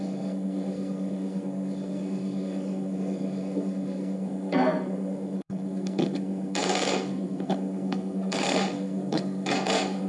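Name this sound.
laser cutter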